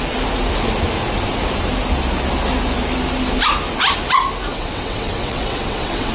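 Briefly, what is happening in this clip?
Puppies yipping and barking as they play-fight.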